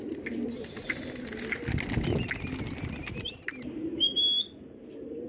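Domestic pigeons cooing, with a burst of wing flapping about two seconds in as the flock takes off from the ledge. A short high whistle sounds a little after four seconds.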